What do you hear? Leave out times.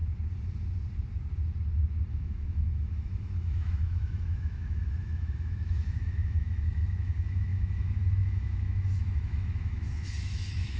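Hitachi 8FA-36C diesel-electric locomotive's engine running with a steady low rumble.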